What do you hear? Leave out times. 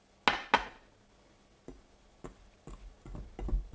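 Knocks and thumps of dough being worked by hand in a bowl on a table.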